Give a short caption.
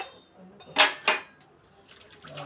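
Cooking oil being poured into a stainless-steel kadai.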